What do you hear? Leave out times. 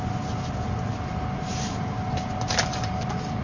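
Wooden chopsticks stirring dried baby sardines in a nonstick frying pan: many light clicks and taps against the pan, with a few sharper knocks, over a steady background hum with a faint constant whine.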